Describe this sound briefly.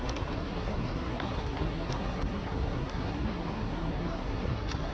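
Steady rushing noise, heaviest in the low end, of wind on the microphone and the flowing river. A few faint clicks and ticks come through it.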